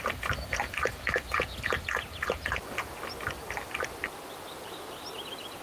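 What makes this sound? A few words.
puppy lapping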